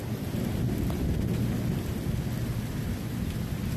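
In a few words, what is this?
thunder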